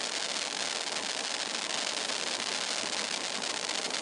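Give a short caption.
Ground pyrotechnic fountain spraying a stream of silver sparks.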